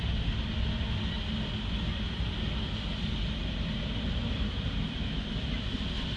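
A lashup of diesel freight locomotives rolling past, with a steady engine rumble and a constant hiss of wheels on the rails.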